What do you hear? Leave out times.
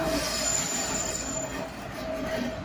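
Steel train wheels squealing against the rails as a train rolls slowly past.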